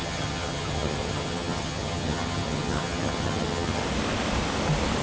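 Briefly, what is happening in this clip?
Mountain brook rushing and cascading over rocks.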